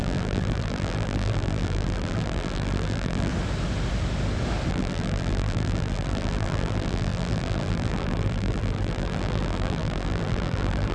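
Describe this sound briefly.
A light aircraft's engine and propeller droning steadily in flight.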